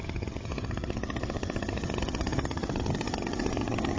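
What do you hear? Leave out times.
O.S. GT55 single-cylinder two-stroke gasoline engine of a Slick 540 RC aerobatic plane in flight, its pitch repeatedly falling and rising as the plane manoeuvres and the throttle changes.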